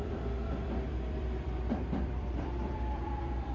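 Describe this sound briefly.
Osaka Metro 22 series subway train running, heard from inside the car: a steady rumble of wheels on rail with a few rail-joint clicks.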